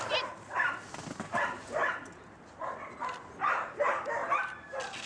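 A dog barking repeatedly, short sharp barks at about two a second.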